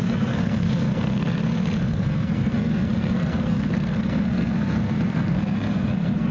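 A pack of dirt-oval racing karts with single-cylinder four-stroke clone engines running together, a steady massed engine drone.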